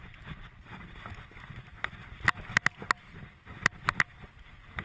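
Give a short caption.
Mountain bike ridden fast down a dirt trail: wind rumbling on the microphone, with frequent sharp clicks and rattles as the bike jolts over the rough ground.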